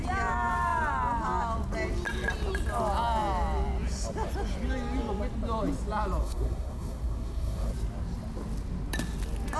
project: klang raum garten/ sound in public spaces - in & outdoor nearfield recordings
May 2008